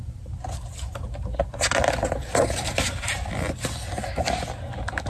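Pages of a hardcover picture book being turned and handled: faint paper rustling with a few soft taps and clicks, the loudest about two to three seconds in.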